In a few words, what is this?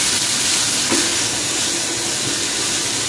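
frying food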